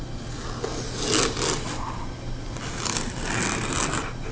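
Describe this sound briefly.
Tape being peeled off the edge of watercolour paper.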